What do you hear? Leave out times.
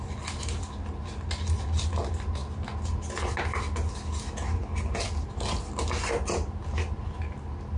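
A sheet of origami paper being folded and pressed into shape by hand: irregular crinkles and rustles, with sharper crackles now and then as creases are pinched.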